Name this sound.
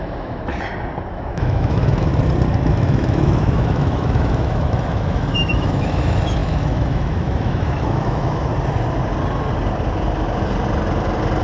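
motorcycle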